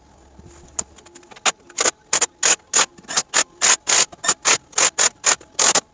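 Brisk rubbing strokes at the front bumper of a pickup truck, about three to four a second, starting about one and a half seconds in and stopping shortly before the end.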